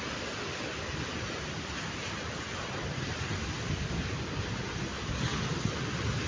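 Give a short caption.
Rough sea surf breaking steadily against the rocky shore, with wind gusting on the microphone.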